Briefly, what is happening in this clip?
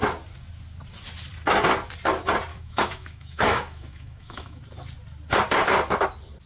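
Bricklaying work: irregular knocks and short scrapes of a trowel on bricks and mortar, about a dozen, some single and some in quick clusters.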